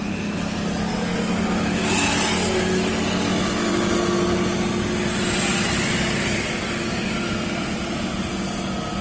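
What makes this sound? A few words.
road roller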